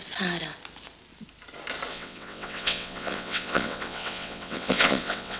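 A brief voice sounds about half a second in, then a run of irregular light clicks and knocks, the sharpest of them near the end.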